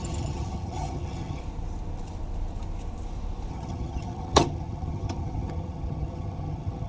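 A car engine idling, a steady low rumble heard from inside the cabin, with one sharp click about four and a half seconds in.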